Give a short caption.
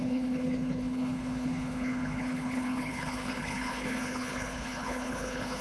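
Compact tractor running with an Agrofab Thar 200-litre air-blast sprayer's fan blowing out mist: a steady mechanical drone with a strong, even-pitched hum.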